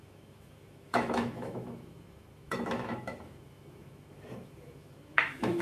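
Kitchen utensils clatter twice. Then, near the end, chopped red onion and garlic are scraped off a wooden chopping board into hot oil in a nonstick pan: a sudden loud sizzle with sharp knocks from the knife on the board.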